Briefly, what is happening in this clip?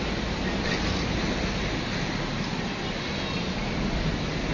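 Steady rushing outdoor background noise with no distinct single event.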